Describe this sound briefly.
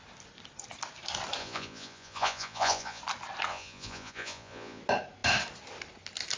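Silicone spatula mixing eggs into creamed butter and sugar in a glass bowl: irregular scraping and stirring, with scattered sharp knocks and clinks against the glass.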